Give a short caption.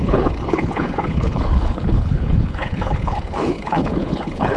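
Mountain bike being ridden on a dirt trail: wind rushing over the action-camera microphone in gusts, with tyre noise and the bike's rattles and clicks over the bumps.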